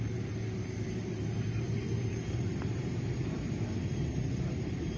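Jet airliner's engines running steadily, heard from inside the cabin while the plane rolls on the runway: a steady low hum under a wash of noise, with a faint high whine.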